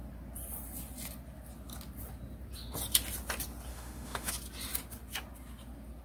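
A sheet of origami paper rustling and crinkling as it is handled and folded, with scattered soft crackles and one sharper snap about three seconds in. A faint steady low hum runs underneath.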